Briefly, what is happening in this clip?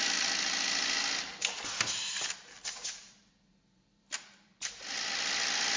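Brother 980 industrial eyelet buttonhole machine sewing keyhole buttonholes in denim.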